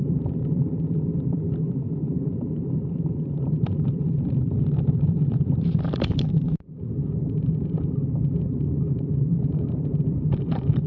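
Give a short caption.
Wind rushing over the microphone of a handlebar-mounted camera on a road bike at speed, with a steady low rumble from the tyres on tarmac.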